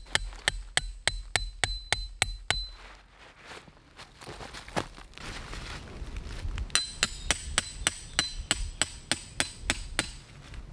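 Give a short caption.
Metal tent peg being hammered into the ground.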